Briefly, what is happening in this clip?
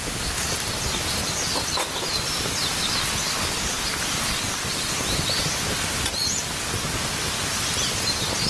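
Split firewood burning in a small fire pit, crackling with occasional sharp pops. Birds chirp in the background.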